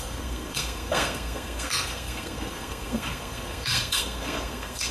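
Eating at a breakfast plate of bacon, grits and biscuits: a handful of short, sharp clicks and taps, the loudest about two seconds and four seconds in.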